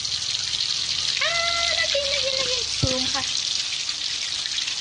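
Balls of dough deep-frying in a wok of hot oil, a steady sizzle throughout. A short high-pitched voice is heard about a second in, and there are two sharp clicks.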